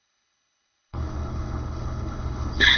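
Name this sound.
computer keyboard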